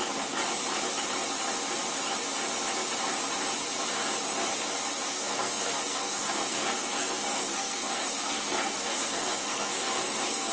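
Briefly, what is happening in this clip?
Milling machine running, an end mill cutting a slot wider in a cold-rolled steel blank.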